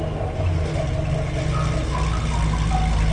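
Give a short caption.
BMW E9X M3's 4.0 L V8 idling steadily through an aftermarket catback exhaust, slowly growing a little louder.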